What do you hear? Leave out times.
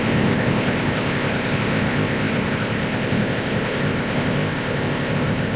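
Steady rush of water pouring from a dam outlet tunnel into a concrete spillway channel.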